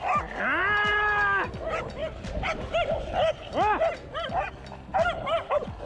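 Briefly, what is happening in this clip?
Dogs barking rapidly and repeatedly as they chase a bicycle, many short barks in quick succession.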